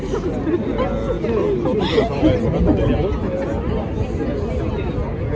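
Chatter of many people talking at once at crowded café terrace tables and among passers-by, with no single voice standing out. A brief, sharper, higher sound rises above the babble a little over one and a half seconds in.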